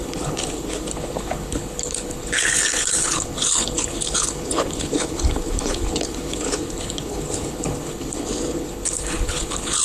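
Crunching bites into a crispy sesame-coated potato stick, then faint chewing. The loudest crunches come about two and a half and three and a half seconds in, and another comes near the end.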